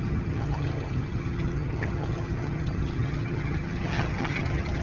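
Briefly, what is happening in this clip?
Fishing boat's engine running with a steady low hum, mixed with wind buffeting the microphone and water washing past the hull.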